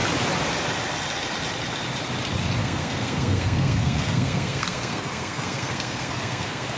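Heavy rain pouring onto wet ground, a steady hiss, with a low rumble that swells near the start and again about three seconds in.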